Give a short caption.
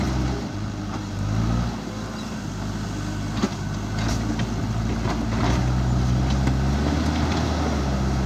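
JCB 3DX backhoe loader's diesel engine running and revving up and down again and again as the machine drives and pushes dirt with its front bucket, with a few sharp knocks from stones or the bucket.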